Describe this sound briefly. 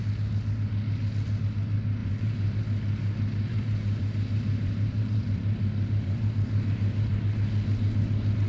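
Big six-cylinder Ford diesel tractor engines running steadily under load while pulling disc cultivators through soil, a deep drone with a rushing clatter.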